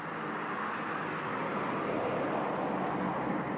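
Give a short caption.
A vehicle passing by.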